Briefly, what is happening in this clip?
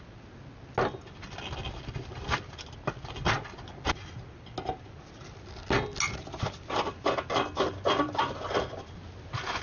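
Steel tool scraping and picking at flaking rust on an old propane camping stove's sheet-metal top, with many sharp metallic clicks and taps.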